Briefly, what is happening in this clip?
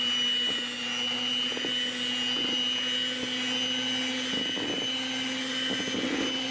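Electric hand mixer running at a steady speed, its beaters beating cake batter in a bowl, with occasional knocks as they hit the bowl.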